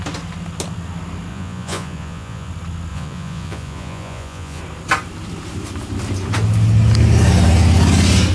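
A steady low hum with a few light clicks and knocks, then a motor vehicle's engine swelling up and fading away as it passes, loudest about seven and a half seconds in.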